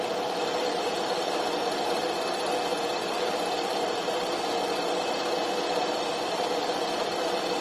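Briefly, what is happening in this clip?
Milling machine spindle running steadily with an end mill taking a light cut in an aluminium part, as the part is turned under the cutter on a rotary table. A steady mechanical hum with one clear tone, no change in level.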